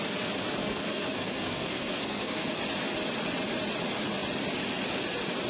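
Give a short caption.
Steady, loud machinery noise of a running poultry processing line: an even rushing with a faint constant hum, unchanging throughout.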